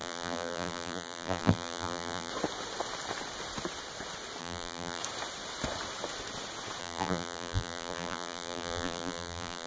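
Footsteps and phone-handling knocks while walking up a rocky, leaf-strewn trail: scattered, irregular clicks and thumps over a steady hiss.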